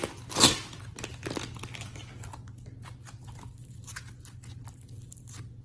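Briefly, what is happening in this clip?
Plastic piping bags crinkling and rustling as soft clay is squeezed out of them by hand. The rustles come in scattered bursts.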